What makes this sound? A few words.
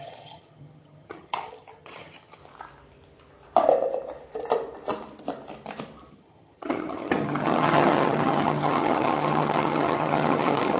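blender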